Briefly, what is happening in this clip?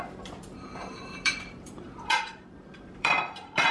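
Scrambled eggs and ground beef frying in beef tallow in a skillet.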